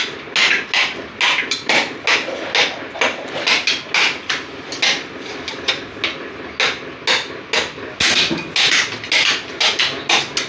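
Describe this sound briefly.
Jakarta-made hatchet (kampak) chopping the hard shell off a mature coconut.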